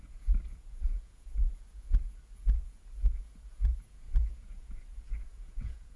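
Footsteps of someone jogging along a dry dirt and gravel path, heard as dull thumps a little under twice a second as the worn camera jolts with each stride; the steps grow softer near the end.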